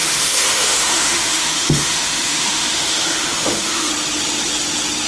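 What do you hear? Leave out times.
Kitchen tap running into a sink, filling a container with water for a cat, with a few knocks of the container against the sink.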